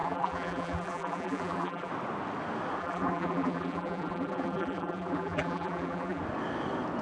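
Steady rushing outdoor background noise with a few faint, short high chirps and a small click about five and a half seconds in.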